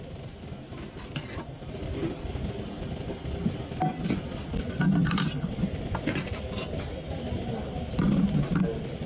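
Wire spider strainer clinking and scraping against a stainless steel bowl as boiled meat, bones and vegetables are tipped into it. There is a run of sharp metal clinks, loudest about five seconds in and again about eight and a half seconds in.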